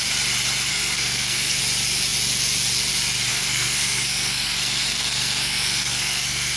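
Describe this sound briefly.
Pressure washer running continuously: a steady motor drone with the hiss of the high-pressure water jet striking a brick wall.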